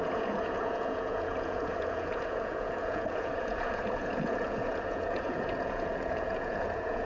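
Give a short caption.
Steady, muffled underwater rush heard through a GoPro Hero10 in its waterproof housing, with faint scattered clicks.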